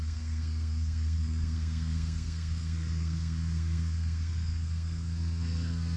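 A low, steady engine drone, its pitch shifting slightly about four and a half seconds in, over a steady high chirring of insects; a few short bird chirps come near the end.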